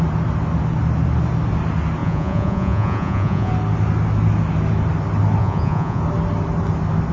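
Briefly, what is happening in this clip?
Steady hum of distant city traffic, with a few faint short tones here and there.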